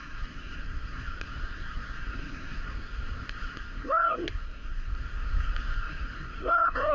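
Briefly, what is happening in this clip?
Steady rush of whitewater rapids around a kayak.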